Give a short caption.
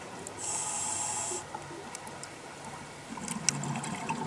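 Scuba diver breathing through an open-circuit regulator underwater.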